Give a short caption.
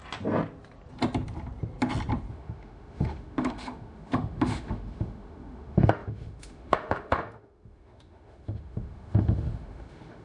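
Irregular knocks, clicks and rubbing as a metal bracket, an idle control valve and a socket driver are handled and fitted on a plastic intake manifold.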